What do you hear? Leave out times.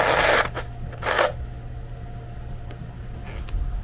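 Paper and cardboard rustling.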